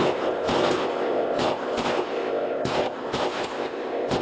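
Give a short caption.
Handguns fired by several shooters at once on an indoor range.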